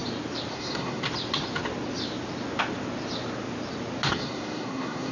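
Computer keyboard arrow keys pressed one at a time: several separate quiet clicks, the loudest a little past halfway.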